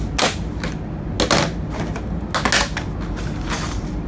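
Plastic airsoft pistols being set down one after another on a hard tabletop, giving a handful of sharp clacks about a second apart, some in quick pairs.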